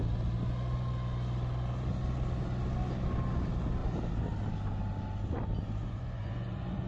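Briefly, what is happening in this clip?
John Deere tractor's diesel engine working under load as it pulls a fully loaded trolley over rough dirt.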